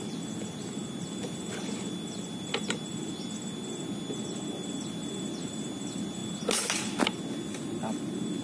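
Air rifle firing a single shot: one sharp crack about six and a half seconds in, followed about half a second later by a smaller sharp crack. A fainter click comes about two and a half seconds in.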